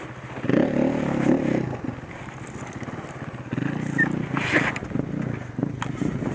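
KTM 690 Enduro R's single-cylinder four-stroke engine at low revs, given short bursts of throttle about half a second in and again around three and a half to four and a half seconds in. A few sharp knocks come through in the second half as the bike crawls over rocks.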